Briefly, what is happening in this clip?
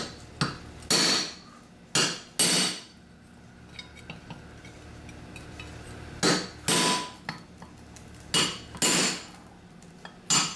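Ball-peen hammer striking a 1/2-inch socket extension to drive the needle bearing out of a GM CS144 alternator's rear housing: sharp metal-on-metal blows that ring.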